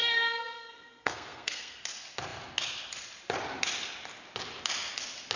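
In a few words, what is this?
stomping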